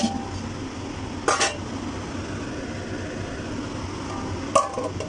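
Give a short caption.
Metal clinks and clatter as a steel plate is set as a lid on a metal cooking pot.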